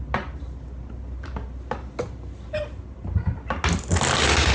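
Dominoes being set down on end with a few light, separate clicks, then, about three-quarters of the way in, a line of dominoes toppling in a rapid chain, a loud dense clatter of tiles knocking into each other.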